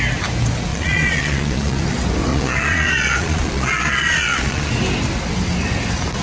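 A crow cawing: two short calls in the first second, then two louder, longer caws about three and four seconds in, and fainter ones after, over a low steady rumble.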